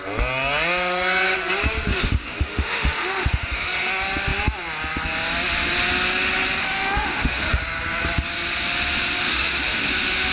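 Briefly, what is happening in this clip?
Race-tuned 115cc single-cylinder motorcycle engine at speed, heard from on the bike, revving high and rising through the gears.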